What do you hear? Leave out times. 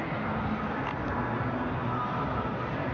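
Steady, loud din of a busy indoor exhibition hall, with the voices of many visitors blending together and no single sound standing out.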